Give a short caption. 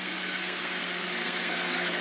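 Electric mixer grinder starting up and running at full speed, grinding millet grains to powder in its stainless-steel jar. It gives a loud, steady whirring noise with a constant hum.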